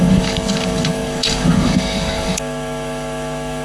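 Steady electrical mains hum under faint background noise with a few soft clicks; about two-thirds of the way through the background noise cuts off suddenly, leaving only the hum.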